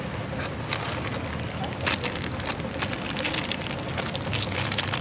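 Steady rain pattering, with the crackle of a plastic food packet being handled among the many small clicks.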